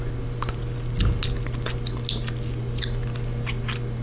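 Close-miked chewing of a mouthful of pernil (roast pork): irregular clicks and crunches from the mouth, the sharpest about halfway through, over a steady low hum.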